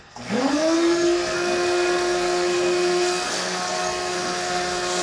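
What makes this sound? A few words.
vacuum cleaner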